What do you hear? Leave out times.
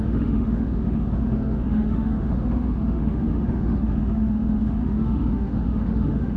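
Kawasaki Ninja H2's supercharged inline-four running steadily at low revs as the bike rolls slowly, with no revving.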